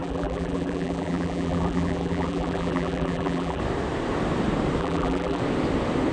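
Surf washing onto a beach as a steady rush of waves, with wind on the microphone.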